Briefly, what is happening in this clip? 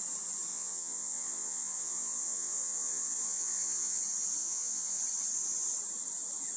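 Steady, high-pitched drone of summer insects, unbroken throughout.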